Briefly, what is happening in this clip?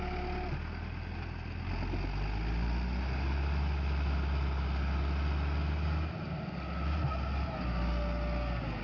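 Mahindra 555 tractor's diesel engine labouring while the tractor is stuck in deep mud.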